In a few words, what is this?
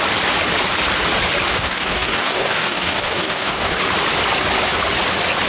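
waterfall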